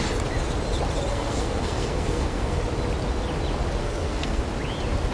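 Wind rumbling on the microphone over faint outdoor ambience, with a few short chirping bird calls about twice a second near the end.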